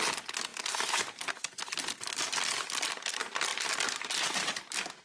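Metallic anti-static bag crinkling and crackling as it is peeled open and pulled off a graphics card, stopping about five seconds in.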